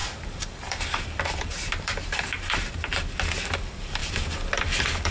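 Sheet of origami paper being folded and creased by hand: faint, scattered crinkles and light ticks as the fingers press and shift the layers.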